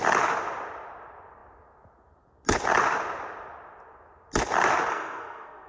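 Three single shots from a KRISS Vector Gen II carbine, fired slowly about two to two and a half seconds apart. Each is a sharp crack followed by an echo that dies away over about a second and a half.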